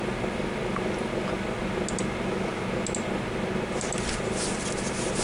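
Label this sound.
computer mouse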